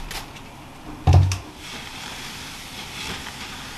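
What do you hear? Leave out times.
Glass spice jars and containers handled in a kitchen cabinet: clinks and knocks as they are lifted out and set down.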